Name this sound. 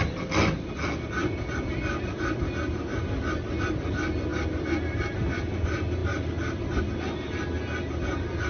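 rasp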